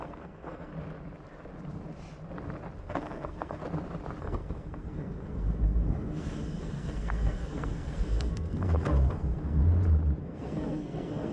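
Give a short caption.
Mountain bike riding over a dirt trail.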